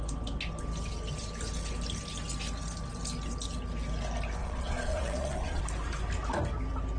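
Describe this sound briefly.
An automatic sensor tap runs water into a small washbasin, with a few sharp clicks from the dispenser and buttons.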